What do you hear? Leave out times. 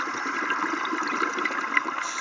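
Scuba diver breathing through a regulator underwater.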